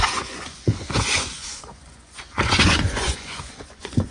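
Soft rustling and light knocks of cardboard and packaging being handled as a playmat is taken out of a collector box and opened up, in several short bursts.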